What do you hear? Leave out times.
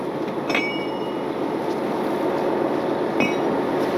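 Heavy wrecker's engine running steadily.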